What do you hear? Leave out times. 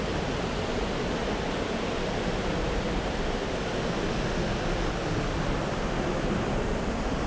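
Steady rush of water at Buttermilk Falls.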